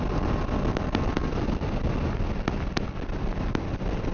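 Wind rushing and buffeting over a motorcycle-mounted action camera's microphone at around 90 km/h, with the motorcycle running underneath. A few sharp clicks sound through the middle.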